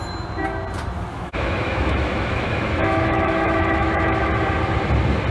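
Electric horn of a Japanese commuter train: a short blip about half a second in, then a long steady blast of about two and a half seconds, over the low rumble of the running train.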